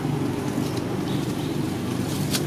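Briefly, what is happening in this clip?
Outdoor ambience: a steady low hum under scattered light clicks and rustles, with a few faint high chirps.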